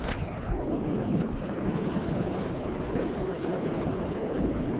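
Ocean surf washing steadily on the beach, with wind rumbling on the microphone and a short click just after the start.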